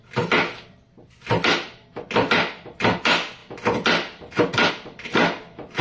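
Knife slicing a bitter gourd (ampalaya) on a cutting board: a steady run of sharp chops, about two a second.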